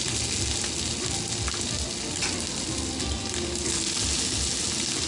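Black bean burger patties frying in hot oil in a skillet over medium-high heat: a steady sizzle with scattered crackles.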